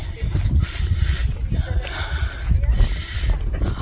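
Wind buffeting a phone's microphone on an exposed hillside: a low, irregular rumble that flutters throughout, with hissy gusts coming and going every second or two.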